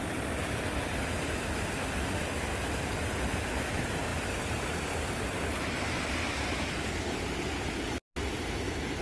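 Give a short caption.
Canal water pouring over a small concrete weir, a loud steady rushing.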